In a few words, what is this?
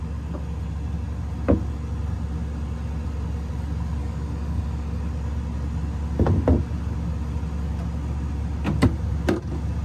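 power tool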